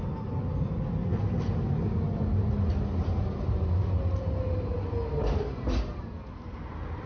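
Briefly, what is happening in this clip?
Green articulated Hiroden low-floor tram slowing as it pulls into a stop: its motor whine falls steadily in pitch over a low rolling rumble, the sign of the tram braking to a halt.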